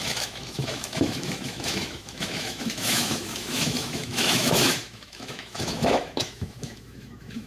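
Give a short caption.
Rustling and crinkling of wrapping paper and a cardboard gift box being handled, in short irregular bursts.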